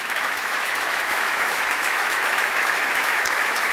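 Large audience applauding: steady, dense clapping that builds up in the first half second and then holds.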